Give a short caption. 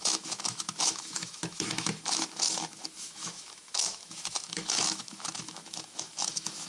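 MF8 Gigaminx puzzle being turned by hand: runs of rapid plastic clicks and clacks as its layers are twisted, with brief sparser pauses between runs.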